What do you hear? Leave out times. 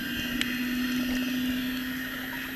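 Underwater sound of a boat engine.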